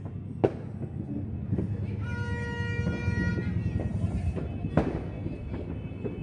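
Fireworks going off: two sharp bangs, one about half a second in and one about four and a half seconds in, over a steady low rumble. In the middle a horn sounds one held note for about two seconds.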